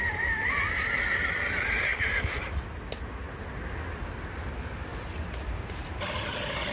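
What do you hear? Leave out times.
Whine of a radio-controlled crawler's electric motor and gears, the pitch slowly rising and falling with the throttle.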